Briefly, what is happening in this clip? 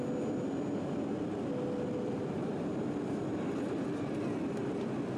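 Steady cabin noise inside a Boeing 737 on approach: the even rush of airflow and the drone of its turbofan engines, with a faint steady tone running under it.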